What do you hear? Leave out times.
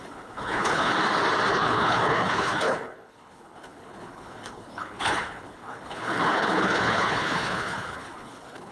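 Frameless glass balcony-enclosure panels sliding one after another along their track.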